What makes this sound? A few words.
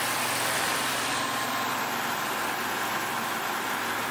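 engine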